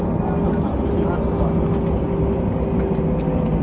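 Airliner cabin noise during taxi after landing: the jet engines running steadily at taxi power under a continuous cabin roar with a steady hum.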